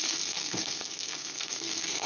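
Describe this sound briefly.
Shallots sizzling steadily in hot oil in a metal kadai, stirred with a perforated steel ladle that scrapes and taps against the pan.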